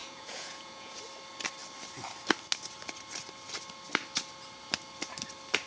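Irregular sharp taps and slaps, a few a second, of children's feet landing on a concrete path as they jump, with the loudest about a third of the way in. A faint steady whine runs underneath.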